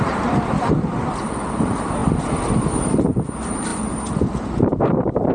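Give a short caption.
Steady road traffic noise from cars on a multi-lane road alongside.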